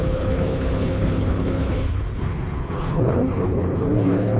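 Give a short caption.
Car engine at full throttle, its pitch climbing through each gear and dropping back at several upshifts.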